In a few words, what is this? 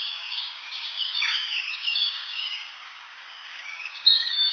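shrew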